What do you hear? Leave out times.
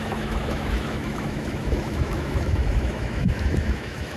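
Muddy floodwater rushing steadily along a swollen creek and out of a drainage pipe.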